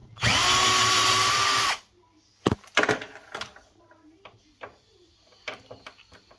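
Cordless drill-driver runs steadily at one speed for about a second and a half, backing a screw out of the fridge's metal fixing bracket. A few sharp clicks follow.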